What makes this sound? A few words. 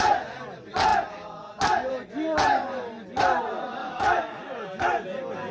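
chest beating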